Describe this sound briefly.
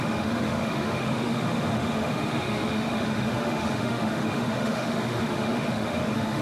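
A steady mechanical hum and whir with several constant tones, running evenly throughout without change.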